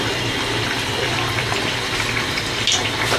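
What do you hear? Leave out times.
Hot oil sizzling and bubbling steadily around a rice-flour and date-jaggery pitha deep-frying in a pan.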